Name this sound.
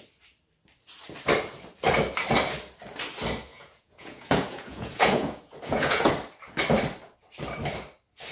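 punching bag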